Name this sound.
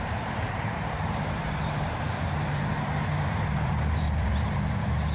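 vehicle engine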